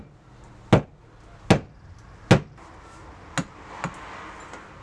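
A mattock's wooden handle banged down butt-first four times, about one sharp knock a second, driving the steel head down onto the tapered handle to seat it; two lighter knocks follow.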